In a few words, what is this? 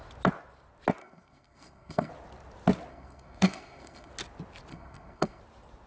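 axe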